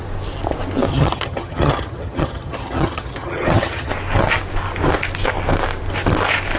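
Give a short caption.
Crushed ice being bitten and chewed close to the microphone: a dense run of sharp, irregular crunches and crackles, with a low steady hum underneath.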